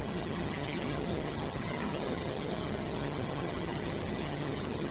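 Steady low rumble of railway station background noise with a faint constant hum, and no sudden events.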